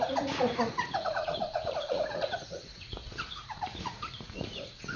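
Gibbon calling: a fast run of short pitched notes with sliding whoops. It fades after about two and a half seconds, leaving a few faint scattered calls.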